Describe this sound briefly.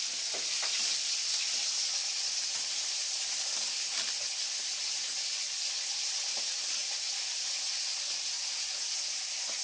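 Plastic rubbish bag crinkling and crackling as kittens dig and rummage inside the bin, a steady crackly hiss with faint scattered clicks.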